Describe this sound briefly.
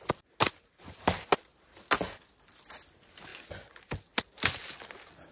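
Axe chopping the branches off a dead tree: irregular sharp strikes, some in quick pairs, with pauses between.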